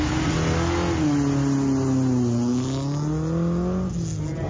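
Race car engine revving hard as it pulls away, its pitch dipping and then climbing again, with the sound changing abruptly near the end.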